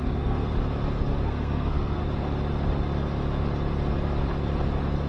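Motorcycle engine running at a steady pitch, with a rushing noise over it.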